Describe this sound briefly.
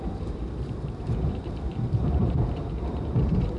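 Alstom Movia R151 metro train running on elevated track, heard inside the passenger car: a steady low rumble with faint whining tones.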